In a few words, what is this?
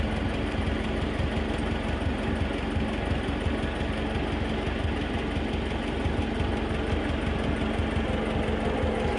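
tractor engine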